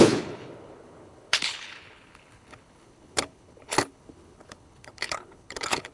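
A single shot from a bolt-action 6.5 Creedmoor rifle with a long ringing tail, followed about a second and a half later by a second, fainter report. Then a run of short metallic clicks as the bolt is worked to chamber the next round.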